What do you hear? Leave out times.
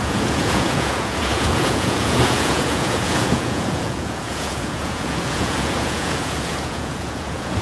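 Sea surf washing over a rocky shore, with wind buffeting the microphone.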